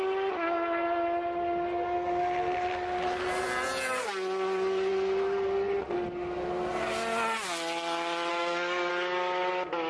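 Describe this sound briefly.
Three TT racing motorcycles pass one after another at full speed. Each engine's high wail drops sharply in pitch as it goes by, with a short rush of wind noise.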